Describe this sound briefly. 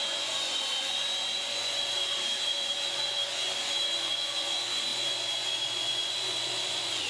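Electric carpet shearing machine running with a steady high whine as it is pushed across a carpet's pile.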